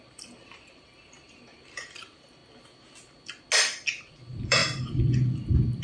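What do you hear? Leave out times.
Metal fork and spoon clinking and scraping against a ceramic plate while eating, with three sharp clinks among lighter taps.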